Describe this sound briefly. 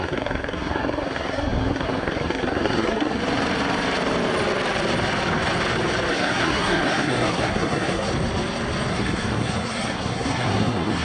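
Light helicopter flying overhead, its rotor and engine sound sweeping down and back up in pitch as it passes.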